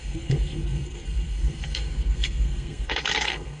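Scattered light clicks and clinks of hard plastic and metal parts being handled while a 3D-printed foam blaster is taken apart and its pins are pulled, with a quick run of sharper clicks about three seconds in.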